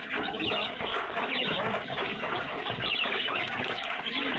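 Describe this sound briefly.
A crowd of baby chicks peeping without pause: many short, high chirps overlapping one another.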